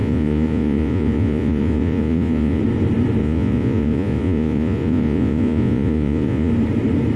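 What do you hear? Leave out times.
Steady low hum of an idling vehicle engine, running evenly without change.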